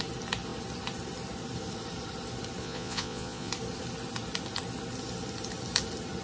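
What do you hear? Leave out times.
Hot brown butter with thyme sizzling in a stainless skillet as halved king trumpet mushrooms are laid in.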